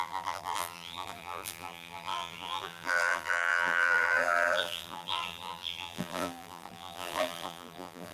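Chickens clucking and squawking, with a rooster crowing once, for about a second and a half, near the middle. Scattered sharp knocks and clicks as the pen's gate is opened.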